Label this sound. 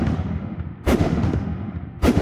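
rifle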